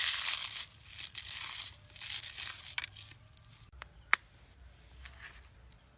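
Hands crumbling and squeezing a dry, crumbly stingray cutlet mixture in a steel bowl, a gritty rustling that comes in several surges. About four seconds in, an egg is tapped sharply and cracked over the bowl.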